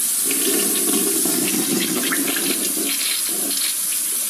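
Toilet flushing: water rushing and swirling down the bowl, swelling about half a second in and easing off near the end.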